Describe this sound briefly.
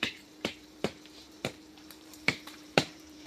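Sharp clicks or taps over a faint steady hum.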